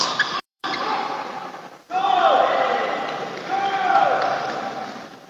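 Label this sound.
voices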